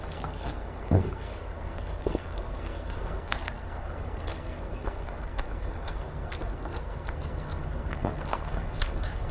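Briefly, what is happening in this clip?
A person eating a meal of rice and curries: chewing with scattered small clicks and smacks, over a steady low hum.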